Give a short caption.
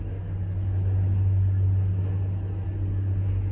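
A 2006 Fujitec hydraulic lift travelling, heard from inside the car.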